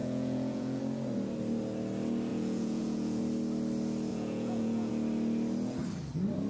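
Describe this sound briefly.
Street-race car engines revving up and down in long rises and falls.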